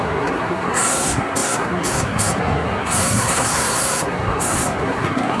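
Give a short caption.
Aerosol spray-paint can spraying in long hisses that stop and start again and again.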